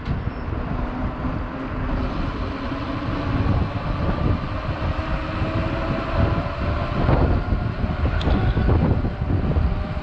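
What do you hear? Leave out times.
Mountain bike ridden over rough, stony ground, heard from a bike- or rider-mounted action camera: the steady noise of tyres and rattling bike.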